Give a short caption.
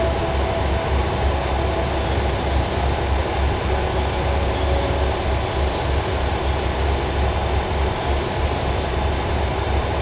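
KiHa 40-series diesel railcar idling, its engine a steady low pulsing rumble.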